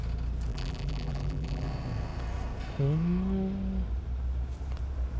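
Engine and cab noise of a manual-transmission small truck pulling away from a stop: a steady low rumble, with the engine note climbing as it accelerates over the first couple of seconds.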